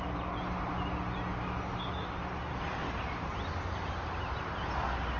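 Small birds chirping over a steady outdoor rumble; a low hum fades about two and a half seconds in and a deeper rumble takes its place.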